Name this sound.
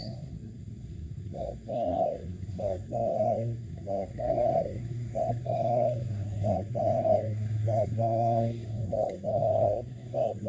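dove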